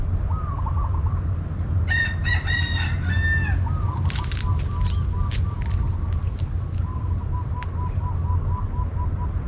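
A rooster crows once, about one and a half seconds in, in several short segments. Birds call with a run of short repeated notes through the middle, over a steady low rumble.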